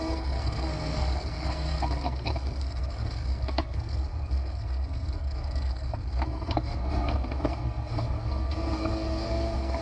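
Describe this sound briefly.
Race car engine heard from inside the stripped cabin at racing speed.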